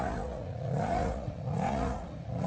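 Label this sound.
UTV engine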